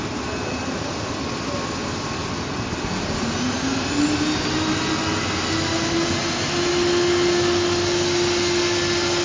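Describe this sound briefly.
Laboratory extrusion line for blown film and pelletizing, running with a steady blower-like rush.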